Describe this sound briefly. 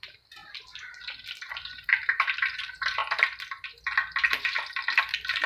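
Cabbage, carrot and egg fritter frying in hot oil in a wok, sizzling and crackling.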